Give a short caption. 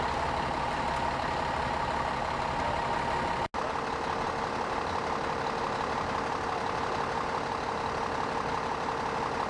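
Fire engine idling at the scene: a steady engine drone with a steady high whine over it.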